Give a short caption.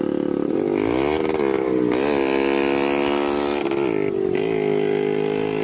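Smoky two-stroke Vespa scooter engine running steadily, its pitch rising and falling briefly a few times as the throttle is blipped.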